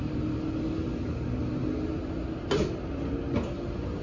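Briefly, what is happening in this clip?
Shinkansen pulling away and accelerating, heard from inside the car: a steady running rumble with a motor whine that climbs slowly in pitch as speed builds.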